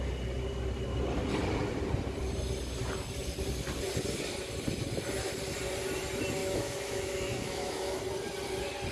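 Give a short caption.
Hydraulic excavator working on a building demolition: a steady engine drone with a whine, broken by scattered knocks and crunches of concrete being broken.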